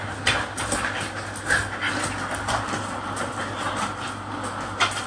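Two dogs wrestling in play: faint scuffling and panting, with a couple of light knocks, one about half a second in and one near the end.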